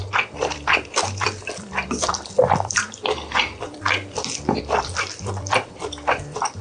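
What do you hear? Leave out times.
Close-miked eating of bibim noodles and grilled pork neck: wet chewing and small clicks all through.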